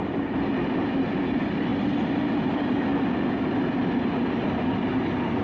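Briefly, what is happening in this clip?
Freight train of covered hopper wagons rolling past at speed: a loud, steady rumble of steel wheels on the rails.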